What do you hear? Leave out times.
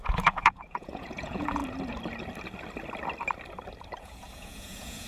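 Underwater scuba breathing through a regulator: hissing inhalations alternating with gurgling rushes of exhaled bubbles.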